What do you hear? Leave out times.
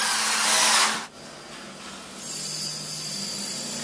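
Cordless drill/driver driving screws into wood in several bursts, with a couple of sharp knocks.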